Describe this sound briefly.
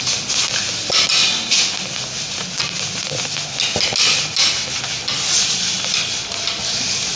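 Chalkboard being wiped clean: a series of irregular rubbing strokes across the board surface.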